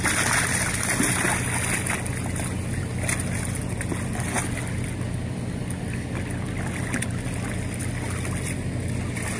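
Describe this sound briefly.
A hooked leopard shark splashing and thrashing at the water's surface, over a steady low engine hum.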